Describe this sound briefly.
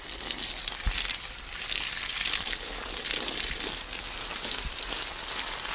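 Water spraying and splashing hard on the housing and lens of a moving-head LED stage light, a dense steady hiss.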